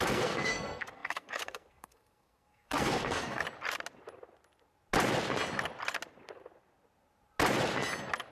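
Four shots from a Lithgow LA102 bolt-action rifle in .243 Winchester, about two to three seconds apart. Each shot rolls away over about a second, with a few sharp clicks after it.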